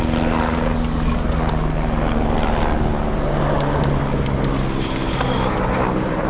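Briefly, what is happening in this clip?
Mountain bike riding down a rough trail: rumble and rattle from tyres and frame, scattered clicks and knocks, and wind on the camera. A steady droning hum runs under it for most of the stretch.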